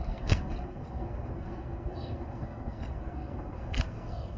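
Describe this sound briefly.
Steady low outdoor rumble with scattered sharp clicks and knocks.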